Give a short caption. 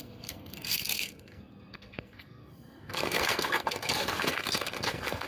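Plastic toy cars and trucks clattering against each other as a hand rummages through a heap of them.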